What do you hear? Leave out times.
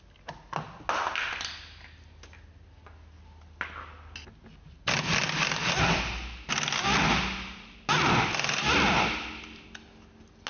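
Impact wrench hammering the rear wheel bolts loose.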